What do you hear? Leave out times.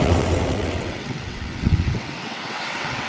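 ATR 72-500 turboprop airliner with its Pratt & Whitney PW127 engines running on the runway: a steady propeller and engine drone. It grows louder as the plane comes close.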